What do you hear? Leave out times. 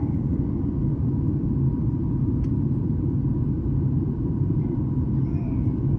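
Steady cabin noise of a Boeing 737 MAX 8 in flight: a dense, even rumble of its CFM LEAP-1B engines and the airflow past the fuselage, with a faint steady high tone.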